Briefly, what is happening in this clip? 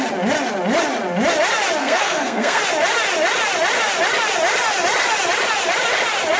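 Red Bull Racing Formula One show car's V8 engine revved loud on the spot in quick repeated throttle blips, the pitch jumping up and down.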